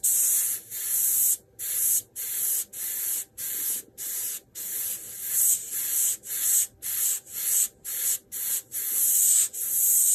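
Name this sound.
airbrush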